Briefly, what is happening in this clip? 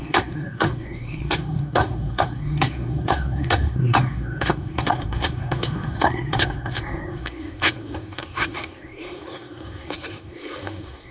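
Machete chopping into a thick bark-covered branch.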